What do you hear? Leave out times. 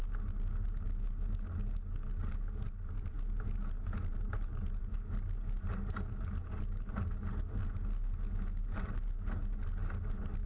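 Open-top 4x4 driving slowly over a rough dirt trail: a steady low engine drone, with frequent short knocks and rattles as the vehicle jolts over rocks and ruts.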